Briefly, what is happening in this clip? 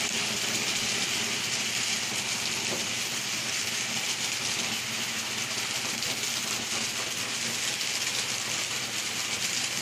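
N scale model trains running on the track: a steady hiss and whir of small wheels and motors.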